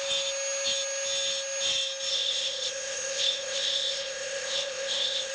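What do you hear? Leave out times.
Dremel rotary tool with a cutoff wheel spinning up to a steady high whine and grinding a notch into the lip of a metal pistol magazine in several short passes.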